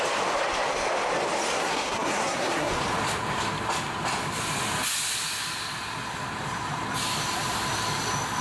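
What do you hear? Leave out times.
Diesel railcar running along the track, heard through an open carriage window: a steady rush of wheel and wind noise.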